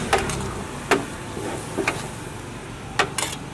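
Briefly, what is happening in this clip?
Metal spatula scraping and striking a large steel frying pan while noodles are stir-fried.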